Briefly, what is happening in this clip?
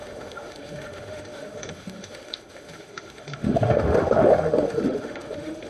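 Scuba regulator exhaust bubbles heard underwater.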